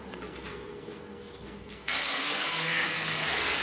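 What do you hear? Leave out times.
Angle grinder cutting steel reinforcement, throwing sparks.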